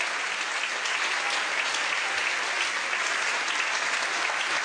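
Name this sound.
applause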